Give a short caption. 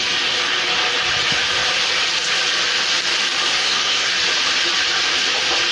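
Whole spices in their soaking liquid tipped into hot oil in a large aluminium pot.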